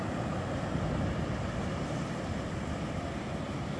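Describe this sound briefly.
Steady rush of surf breaking on a beach, with a fluctuating low rumble of wind on the microphone.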